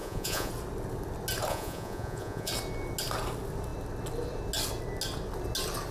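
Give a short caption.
Metal spatula stirring and scraping in a steel wok of saucy shellfish and vegetables: irregular clinks and scrapes of metal on metal, some with a brief ring, over a steady low background hum.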